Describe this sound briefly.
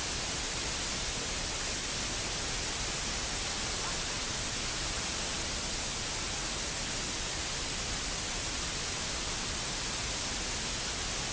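Loud, steady hiss of static-like noise spread evenly over all pitches, with no change in level or pitch and no distinct events.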